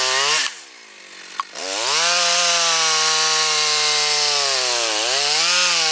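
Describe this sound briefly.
Two-stroke gas chainsaw cutting into a standing tree trunk at full throttle, its engine pitch wavering up and down as the chain loads in the wood.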